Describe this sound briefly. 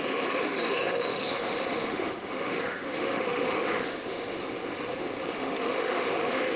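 Hydraulic pump and drive motor of a 1/16-scale, fully 3D-printed RC excavator running steadily, getting louder in stretches as the boom and bucket move and dig under load.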